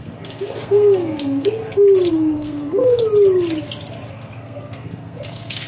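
Water poured over a long-haired dog's coat during a bath, splashing in uneven gushes about one, two and three seconds in. Over the first half comes a wavering whine that slides down in pitch, jumps back up and slides down again.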